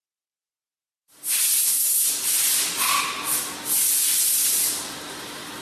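TOPEAGLE TBH-580 eyelet buttonhole machine giving about five sharp hisses of air in quick succession, then running on with a steady hum and a faint click.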